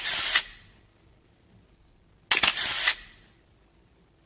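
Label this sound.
camera shutter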